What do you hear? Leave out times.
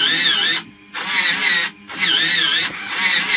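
Servo driving the 3D-printed R2-D2 gripper arm out and back.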